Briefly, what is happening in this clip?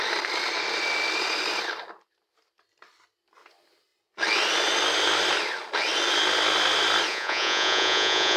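Small electric food chopper with a glass bowl chopping onion and tomato fine, its motor whirring up and cutting off in pulses.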